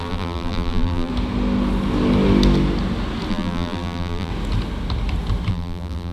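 Keystrokes on a computer keyboard, a scattered run of light clicks over a steady background hiss. A low hum swells and fades around the middle of it.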